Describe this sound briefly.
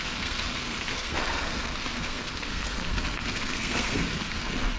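Mountain-bike tyres rolling over a dry dirt path: a steady crackling hiss with scattered small clicks, over a low rumble.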